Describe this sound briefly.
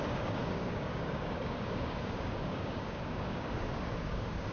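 Ocean surf washing steadily onto a beach.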